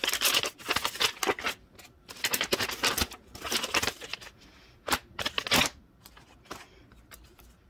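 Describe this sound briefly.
Packaging being handled and opened: a cardboard mailing box and a white plastic mailer rustling and crinkling in irregular spells.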